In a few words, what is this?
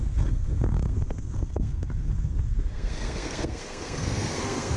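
river water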